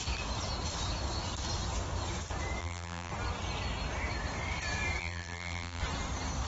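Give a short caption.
Outdoor ambience: a steady low rumble of wind on the microphone.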